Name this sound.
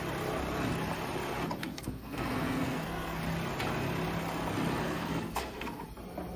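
sewing machine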